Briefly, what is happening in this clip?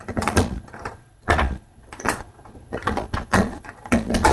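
Scattered thumps and knocks against a door, from a cat jumping up and pawing at it to be let out.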